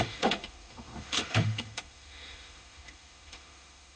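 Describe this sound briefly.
Car door being unlatched and opened on a 1969 Camaro.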